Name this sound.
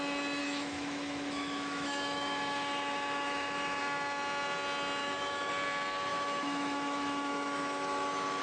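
router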